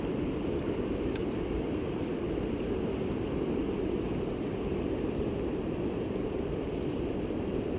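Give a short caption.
Steady rush of high, fast creek water spilling over a low dam.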